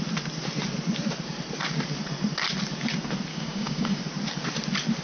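Footsteps crunching on a mountain hiking trail: irregular, scattered crunches and clicks, the sharpest about one and a half and two and a half seconds in, over a steady low rumble.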